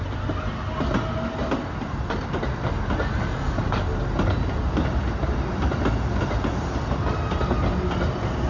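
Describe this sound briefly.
Keikyu 600 series four-car electric train pulling slowly out of the depot, its wheels clicking over rail joints over a steady rumble.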